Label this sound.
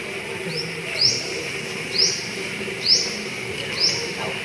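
bird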